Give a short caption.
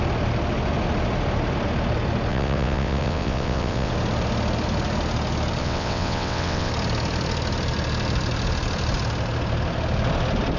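1980 Toyota Land Cruiser FJ's 2F inline-six, converted to throttle-body fuel injection, idling steadily while warming up after a cold start.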